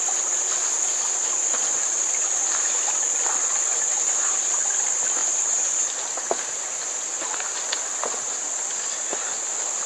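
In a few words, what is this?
insects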